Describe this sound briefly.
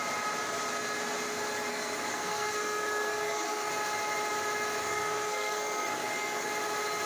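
Hunkeler paper-finishing line running at a slow 70 metres per minute while it processes a paper web into book blocks. The sound is a constant high whine over a steady hiss.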